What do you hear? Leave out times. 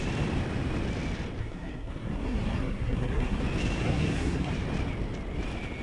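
Airflow buffeting the microphone of a camera carried on a paraglider in flight, a loud, steady rumble with a thin high whistle that comes and goes.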